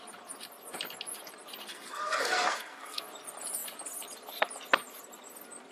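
Small chisel scraping dried glue off a wooden chair-leg joint: faint, scratchy strokes, with one longer, louder scrape about two seconds in and two sharp ticks a couple of seconds later.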